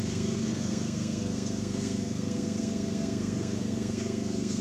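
A steady, unchanging engine drone with a low hum, like a motor running at a constant speed.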